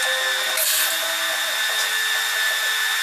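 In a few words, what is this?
welding arc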